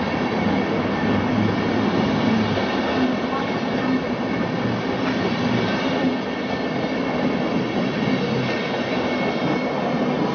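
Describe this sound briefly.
A DB class 110 electric locomotive and its passenger coaches rolling slowly past at close range.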